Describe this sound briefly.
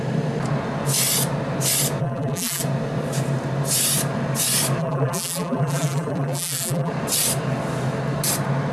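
Degreaser spray hissing in short bursts onto a die-cast toy truck body, some twenty bursts at uneven intervals, over a steady low hum.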